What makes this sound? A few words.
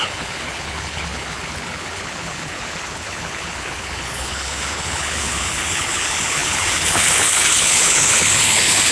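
rain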